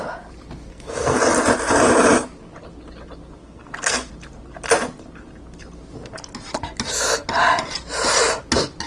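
Eating instant ramen noodles with chopsticks: a long noisy slurp about a second in, then quiet chewing with a couple of sharp clicks, and more short slurping and mouth sounds near the end.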